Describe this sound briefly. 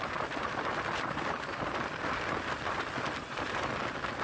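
Steady road and engine noise of a moving bus, with wind rushing in through the open window.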